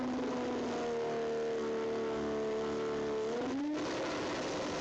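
Drag-race Toyota Celica's engine revving at the start line, held at steady high revs; the pitch steps up about a second in, then rises briefly and cuts off about three and a half seconds in.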